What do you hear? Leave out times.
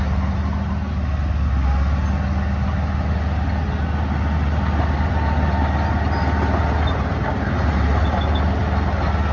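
Diesel engine of heavy earth-moving machinery running steadily.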